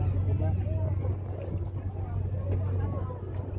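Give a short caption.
Boat engine running steadily with a low hum, under people talking aboard.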